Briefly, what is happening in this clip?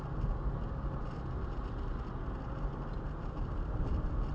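Highway driving heard from inside a 2010 Nissan Versa hatchback's cabin: steady road and tyre rumble with the engine running.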